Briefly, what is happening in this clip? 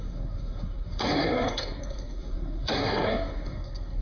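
Ten single shots from a .45-caliber handgun in an indoor range, each with a short echo.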